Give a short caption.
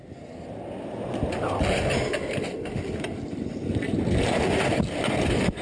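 A guyed steel lattice met mast collapsing.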